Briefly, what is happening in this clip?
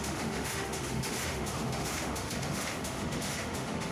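Semi-hollow rivet making machine running.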